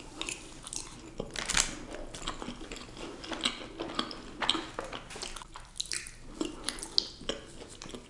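Close-miked chewing and biting of mini ice cream sandwiches: soft chocolate wafer and ice cream, with many irregular, sticky mouth clicks.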